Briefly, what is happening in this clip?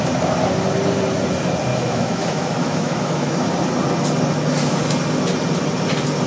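Interior noise of a moving London bus heard from inside the passenger cabin: a steady low drone from the engine and running gear, with a few faint clicks and rattles.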